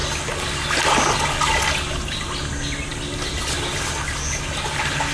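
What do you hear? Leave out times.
Small lake waves lapping and splashing against the shore in soft, irregular swells, with faint high bird chirps and a low steady hum underneath.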